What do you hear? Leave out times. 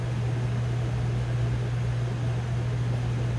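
Ninja Foodi multicooker running in its preheat with the lid closed: a steady low hum from its fan motor over an even airy whoosh, unchanging throughout.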